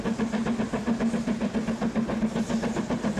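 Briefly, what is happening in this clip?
BR Standard Class 9F steam locomotive working a goods train, its exhaust beating in a steady rhythm and getting louder as it approaches.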